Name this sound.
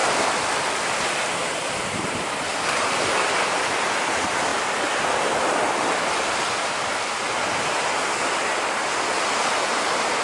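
ocean waves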